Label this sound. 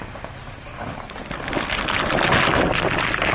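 tarpaulin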